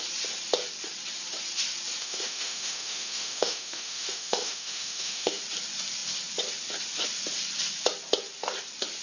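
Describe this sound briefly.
Minced chicken, chilli, garlic and onion sizzling in a hot metal pan with little oil. A plastic spatula stirs and scrapes the pan, giving irregular clicks and taps over a steady hiss.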